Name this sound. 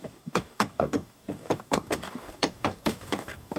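wooden strips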